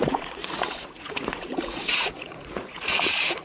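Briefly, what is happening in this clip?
A hooked trout splashing at the surface.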